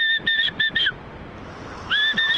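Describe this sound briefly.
A man whistling to call dogs.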